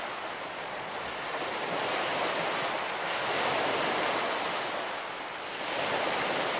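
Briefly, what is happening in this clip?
Small waves washing onto a shore.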